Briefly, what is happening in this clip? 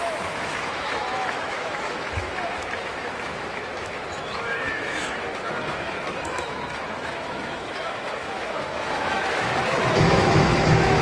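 Basketball arena crowd applauding steadily after a home win.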